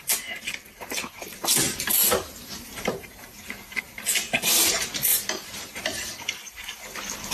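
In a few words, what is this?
slurping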